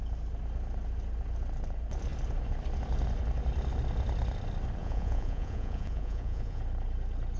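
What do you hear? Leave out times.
Peterbilt 352 cabover's diesel engine running, heard from inside the cab as a steady low rumble.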